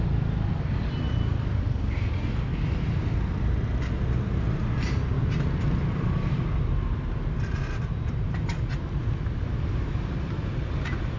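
Busy outdoor street-market background noise: a steady low rumble of traffic with scattered small clicks and clatter.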